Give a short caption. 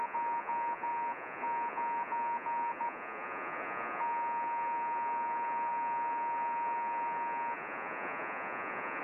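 Morse code from the XE1RCS 10-metre ham radio beacon on 28.183 MHz, received on a Kenwood TS-50 in CW mode as a tone of about 1 kHz keyed on and off over steady band hiss.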